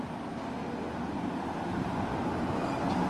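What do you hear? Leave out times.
Cars moving slowly on a brick-paved street.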